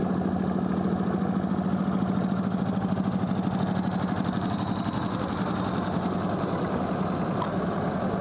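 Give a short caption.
Old farm tractor engines running steadily as a convoy of tractors drives slowly past, one after another.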